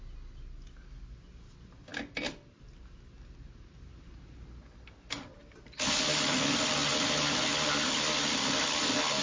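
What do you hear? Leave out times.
Cordless power tool driving in the motorcycle's rear-shock mounting bolts, which are coated with blue Loctite.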